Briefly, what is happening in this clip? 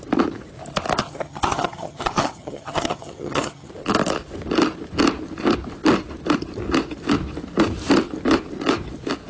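Dry Turkestan white clay bitten and chewed close to the microphone.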